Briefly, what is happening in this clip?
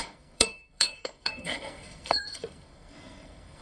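Hammer striking steel, knocking a part through on a Kubota backhoe.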